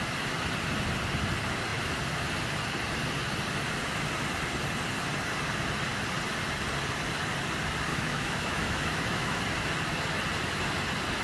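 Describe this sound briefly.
Belt conveyor running steadily as it loads rice grain into a barge's hold.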